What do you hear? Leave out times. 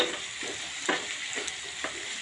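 Onion-tomato masala sizzling in oil in a pan, with a steady frying hiss. A wooden spatula stirs it.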